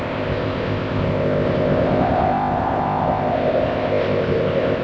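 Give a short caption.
Loud, steady rushing noise with a band that slowly rises and falls in pitch, like a swept drone.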